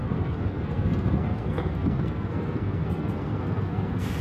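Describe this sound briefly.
Otokar M-2000 minibus's air-cooled Deutz F4L912 diesel engine running under way, heard from inside the cabin, with road noise.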